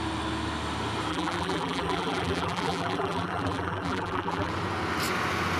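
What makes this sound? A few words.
truck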